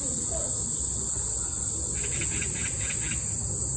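Steady high-pitched drone of insects in a summer garden, with a short run of rapid chirps, about eight a second, from about two seconds in.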